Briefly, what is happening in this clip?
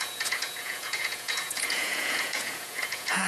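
Light, irregular metallic clicks and taps of a VW connecting rod and its cap being handled and worked on, to refit a rod that went on upside down.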